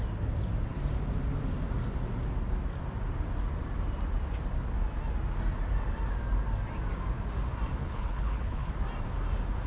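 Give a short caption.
Steady low rumble of city traffic.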